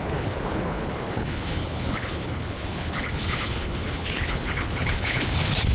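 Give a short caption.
Rural outdoor ambience: a steady hiss, with a few faint high bird chirps.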